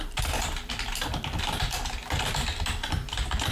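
Typing on a computer keyboard: a quick, continuous run of key clicks.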